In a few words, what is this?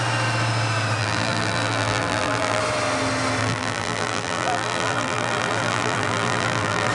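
car engine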